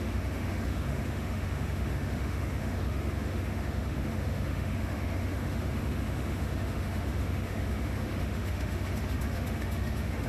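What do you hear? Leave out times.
An engine idling steadily, with no change in speed or load.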